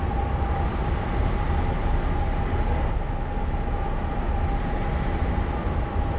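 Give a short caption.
Cessna 172 cabin noise in flight: the single piston engine and propeller drone steadily with a constant hum, mixed with airflow rush.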